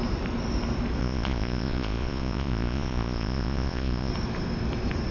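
Crickets trilling in a steady high chirr over a constant low rumble of city traffic, with faint scattered footsteps on pavement.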